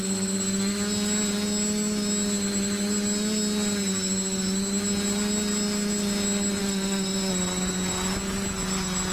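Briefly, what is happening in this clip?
A loud engine runs at a steady pitch, with a steady high whine above its drone.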